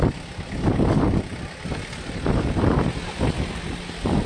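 Off-road 4x4 pickup's engine revving in repeated surges, rising and falling about once a second as it pushes through deep mud and water.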